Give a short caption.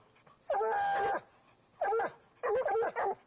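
Bluetick coonhound barking over and over in short, pitched barks, mixed with a few longer drawn-out bawls.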